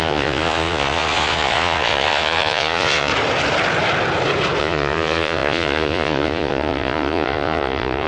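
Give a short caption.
A pair of BAE Hawk T1 jet trainers taking off and climbing away, their Rolls-Royce Turbomeca Adour turbofan engines running loudly and steadily.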